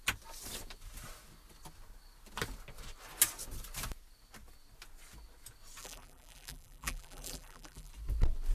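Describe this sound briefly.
Homemade fabric window curtains in a van being unhooked and let roll up one after another: scattered clicks and knocks of the small hooks and the fabric rustling.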